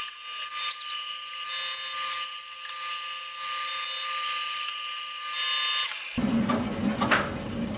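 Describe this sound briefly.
Wood being handled and worked at a bench.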